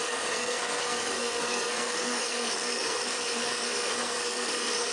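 Electric blender running steadily at full speed, puréeing tomatoes and green chutney into a smooth sauce.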